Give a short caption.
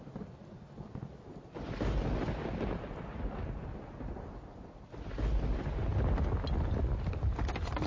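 Thunderstorm: thunder rolling over steady rain.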